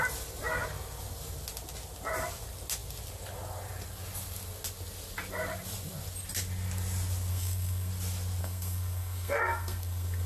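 Short animal calls, about five in all, each well apart from the next, with a few sharp clicks between them. A steady low hum sets in about six and a half seconds in.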